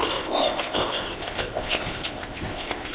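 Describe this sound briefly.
Close-miked chewing of sauce-coated seafood.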